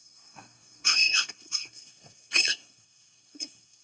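Two short, loud puffs of breath blown through a metal blow pipe into the wood fire of a mud chulha, about a second and a half apart, fanning the flames under the frying pan.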